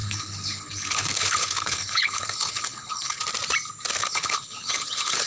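Weaver birds fluttering and scrabbling inside a wire-mesh cage, with irregular rustles and taps and two short chirps about one and a half seconds in.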